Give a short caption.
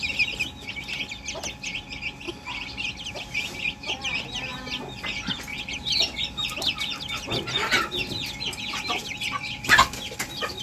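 Young chickens clucking in a coop.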